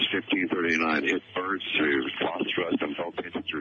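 Speech heard over a radio link: a continuous, narrow, telephone-like voice with the treble cut off.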